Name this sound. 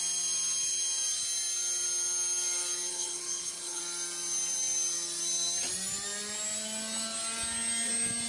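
washing machine motor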